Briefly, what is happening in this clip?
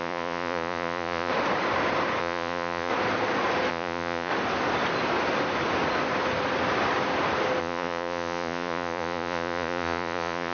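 Steady din of heavy machinery: excavator diesel engines running and a mobile crusher working on concrete rubble.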